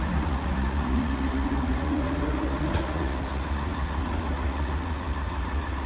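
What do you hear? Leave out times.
Garbage truck diesel engine running.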